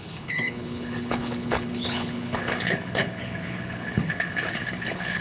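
Hamilton Beach 700-watt microwave oven started with a short keypad beep about half a second in, then running with a steady hum. Over the hum come irregular sharp crackles and a few louder pops from the giant Bic butane lighter sparking inside, which is alight in the oven by the end.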